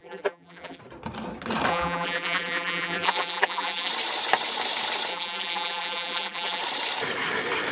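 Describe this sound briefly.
Dienes (PeDe) 628 Mokka manual conical burr coffee grinder: a few knocks and clicks.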